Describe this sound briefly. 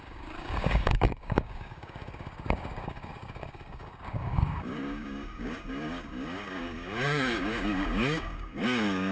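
Dirt bike engines revving and running under throttle, the pitch rising and falling with each twist of the grip, across several short clips.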